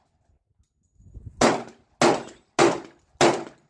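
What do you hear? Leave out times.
Semi-automatic pistol firing ten shots.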